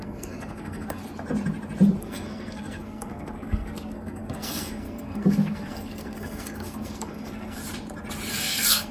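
A coin scratching the latex coating off a paper scratch-off lottery ticket in short rubbing strokes. A few brief low vocal sounds break in, the loudest near the start.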